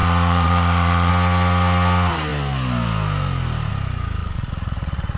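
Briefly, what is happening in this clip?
Yamaha MT-15's 155 cc single-cylinder engine held at high, steady revs during a burnout, the rear tyre spinning on the road.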